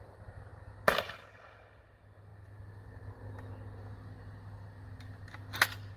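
A 37mm launcher fires a light black-powder load (25 grains), a single sharp shot with a short ringing tail. About five and a half seconds in, after a couple of light clicks, comes a sharp metallic clack as the launcher's breech is opened to let out the smoke.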